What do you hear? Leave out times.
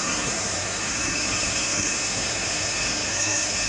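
Steady electrical hum with several high, constant whining tones from a standing electric passenger train's onboard equipment.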